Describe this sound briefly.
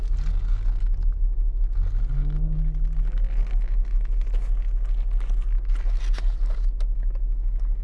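Close-miked chewing of a barbecue burger.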